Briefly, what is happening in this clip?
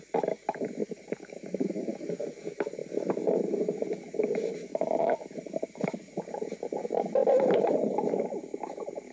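Human stomach gurgling almost without a break: bubbly, watery rumbles that swell and fade, dotted with small pops and clicks. It is a really noisy tummy.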